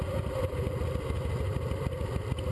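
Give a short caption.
Custom Harley-Davidson's air-cooled V-twin engine running steadily as the motorcycle rides along, heard close up from the bike.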